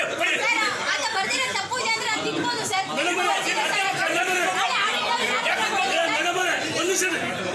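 Men's voices talking over one another in a crowded room: an argument in Kannada with several people speaking at once.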